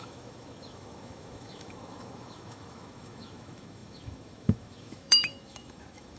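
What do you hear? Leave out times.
Pomegranate juice poured from a small glass bottle over ice sticks in a tall glass, a soft, steady pour.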